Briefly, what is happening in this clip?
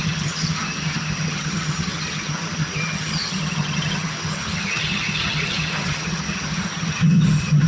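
Rural outdoor ambience.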